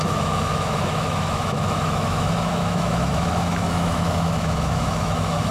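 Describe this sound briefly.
Diesel engines of a Hitachi Zaxis 350 excavator and a loaded dump truck running steadily.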